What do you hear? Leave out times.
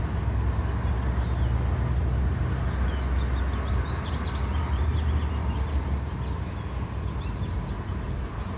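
Several songbirds chirping and trilling in many overlapping voices.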